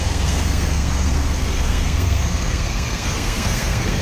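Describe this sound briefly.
Steady street noise of road traffic, a continuous low rumble that swells and eases as vehicles pass, with faint background voices.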